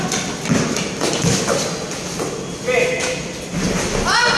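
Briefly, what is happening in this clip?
Players shouting calls to each other during a basketball game, their voices echoing under a large roofed court.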